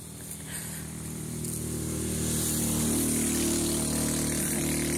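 A small petrol engine running out of sight, growing louder over the first couple of seconds and then holding steady.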